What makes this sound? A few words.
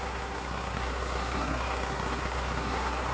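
generator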